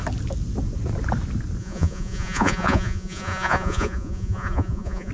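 Steady low rumble of water and wind around a Sea-Doo personal watercraft on the sea, broken by a few sharp clicks; the loudest click comes just after the start, another about two and a half seconds in.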